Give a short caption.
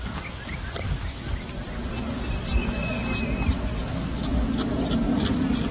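Hooves of a Westphalian colt and a mare trotting on a dirt track.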